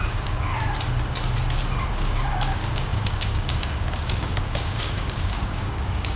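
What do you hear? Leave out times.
Dogs' claws clicking and pattering irregularly on a hard tiled floor as a black-and-white dog plays with a Jack Russell puppy, over a steady low hum.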